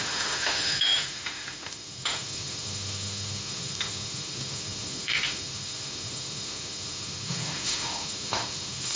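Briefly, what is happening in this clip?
Minced garlic frying in hot oil in a non-stick wok.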